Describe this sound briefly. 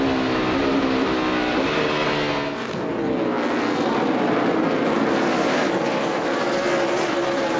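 A pack of NASCAR Cup stock cars' V8 engines running at race speed through a road course's curves. Several engines overlap and rise and fall in pitch as the cars lift, shift and pass.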